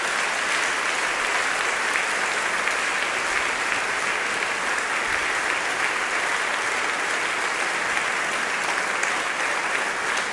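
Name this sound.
applause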